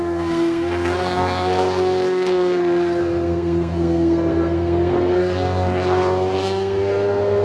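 Jet sprint boat's engine running at high, nearly steady revs, its pitch wavering slightly, with the hiss of water spray beneath.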